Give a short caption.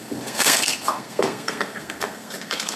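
Screwdriver clicking and tapping against the plastic bottom cover of a Lenovo ThinkPad P50 laptop: a run of small irregular clicks.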